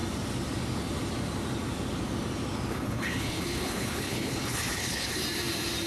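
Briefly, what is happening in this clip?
Steady, loud drone of a ship's engine-room machinery: an even rumble with a constant low hum and a steady higher tone that doesn't change.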